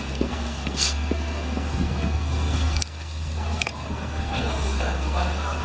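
Steady low rumble of wind on the camera microphone outdoors in the snow, with a couple of short sharp knocks.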